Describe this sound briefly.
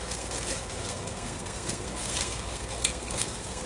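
Onions, tomatoes and spices cooking in a stainless steel pot, sizzling softly with many small crackles and pops, over a faint steady hum.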